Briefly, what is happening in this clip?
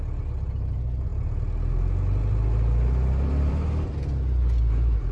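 Mercedes-Benz 912 truck's turbocharged OM 364 four-cylinder diesel pulling under load, heard from inside the cab, with turbo boost building.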